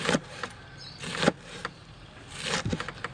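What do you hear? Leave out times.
Steel cleaver chopping pickled mustard greens on a wooden chopping board.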